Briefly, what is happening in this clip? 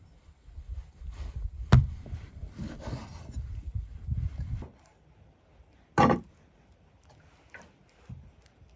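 Handling noises, rustling and shuffling.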